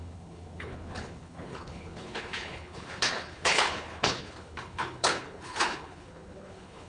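Room door opening and a person coming in with bags and gear: a string of knocks, bumps and rustles, the loudest clustered between about two and a half and five and a half seconds in, with clicks near the end as the light switches are pressed.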